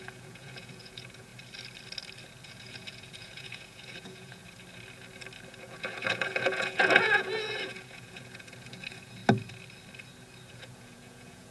Linden, Randburg, South Africa - Beetles at work in the woodwork!
Beetles coming and going to their nest in the woodwork of the patio awning. Piezo contact mics to Sony ICD-UX512